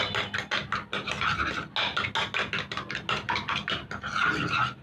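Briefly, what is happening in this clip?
A metal spoon stirring thick blue glue in a bowl, scraping the bowl in quick, regular strokes with a few short pauses.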